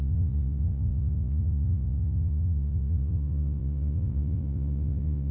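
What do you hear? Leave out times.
Pickup truck cruising at highway speed, heard from inside the cab: a steady, unchanging low engine and road drone.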